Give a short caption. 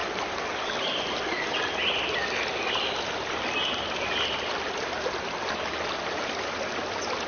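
A stream flowing steadily, with small birds chirping and singing here and there above the water.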